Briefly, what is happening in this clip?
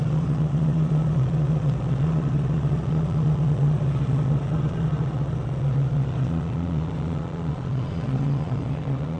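Steady low drone of a fire engine's pump engine running under load while a hose line flows.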